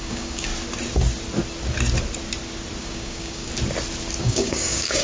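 A few light clicks and soft knocks of plastic Lego pieces being handled as a Lego model's roof is closed and the model is set down on a baseplate.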